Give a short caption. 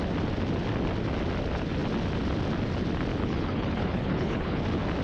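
Robinson R22 helicopter in flight: the steady, loud drone of its rotor and piston engine, mixed with wind rush on the microphone.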